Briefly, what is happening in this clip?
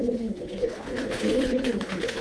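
Male domestic pigeon cooing, the deep courtship coo of a cock bird.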